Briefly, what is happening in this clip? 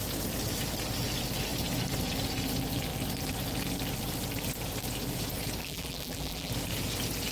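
Pork pieces and sesame seeds sizzling steadily in hot oil in a frying pan, with a few sharp clicks.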